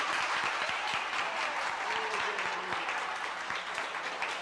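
A roomful of people clapping, a steady round of applause with many overlapping hand claps.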